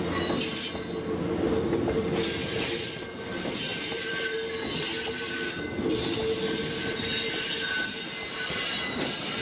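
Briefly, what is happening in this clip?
MBTA commuter rail coaches rolling slowly over a curve, their wheels squealing against the rails in several high whines that come and go, over the rumble and clatter of wheels on the track.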